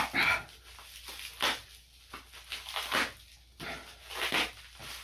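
Parcel packaging being torn open and unwrapped by hand: rustling, with three sharp snaps about a second and a half apart.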